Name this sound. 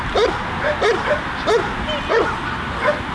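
dog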